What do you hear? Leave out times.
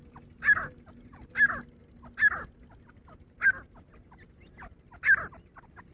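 Grey francolin calling.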